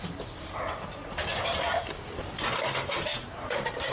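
Kitchen utensils clattering: a knife and metal pans clinking and knocking on a wooden cutting board, in a few short clusters of clicks about a second and a half and three seconds in.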